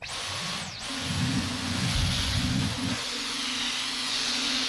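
Dyson V15 Detect cordless stick vacuum switched on just after the start and running: a loud rush of air with a steady high whine from the motor.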